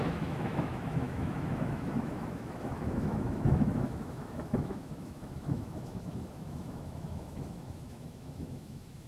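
Thunder rumbling after a crack, with a few swells about three and four seconds in, slowly dying away over steady rain.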